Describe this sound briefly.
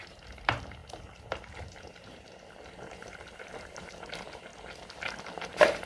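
Salt-fish and tomato stew simmering in an aluminium pot while a wooden spoon stirs it. The spoon knocks against the pot several times.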